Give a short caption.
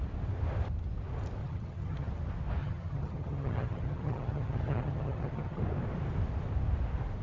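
Erupting volcanic crater: a steady deep rumble with irregular crackling and splashing bursts as lava churns and spatters in the vent.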